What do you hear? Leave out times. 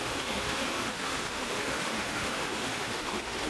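Steady rushing and splashing water at a koi pond, with a crowd of koi churning the surface as they jostle for food pellets.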